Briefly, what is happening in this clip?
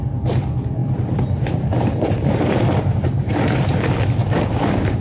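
Woven plastic cement sack crinkling as a trowel scrapes and scoops gritty cement out of it, in irregular bursts.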